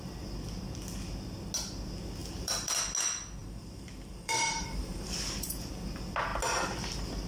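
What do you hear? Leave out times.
Metal serving spoon clinking and scraping against a serving bowl and plate as a fried topping is spooned over rice.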